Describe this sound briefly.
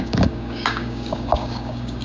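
Kitchen handling noise.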